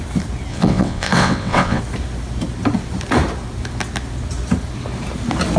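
A few sharp taps on the plastic body of a toddler's ride-on toy car, about four irregularly spaced, as a child's hands pat and knock against its door.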